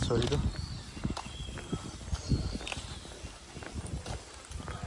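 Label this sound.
footsteps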